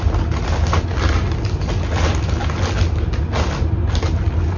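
Rustling and clunking as plastic-wrapped snack packages are handled and moved about in a storage basket: a string of short handling noises over a steady low hum.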